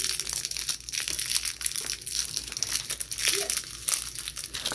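Crinkly plastic wrapping being picked and peeled off a small toy by hand: a continuous run of fine, irregular crackles.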